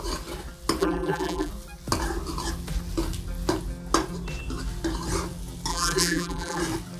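Steel ladle stirring and scraping spiced potato samosa filling around a kadhai, with a few sharp knocks of the ladle against the pan, over the light sizzle of frying.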